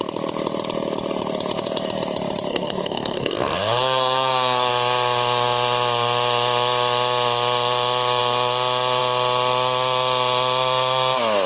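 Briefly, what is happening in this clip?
Two-stroke chainsaw cutting through a felled log.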